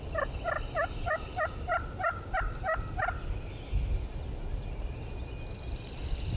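Wild turkey calling: a series of about eleven short, evenly spaced notes, about three or four a second, growing louder over some three seconds.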